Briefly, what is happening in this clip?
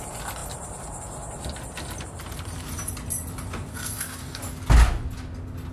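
Keys jangling and clicking at a front-door lock as the door is opened.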